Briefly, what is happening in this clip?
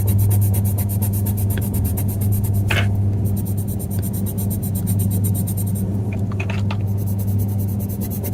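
Coloured pencil shading on hot-press watercolour paper: soft, continuous scratching of light strokes laying down an even base layer, over a steady low hum.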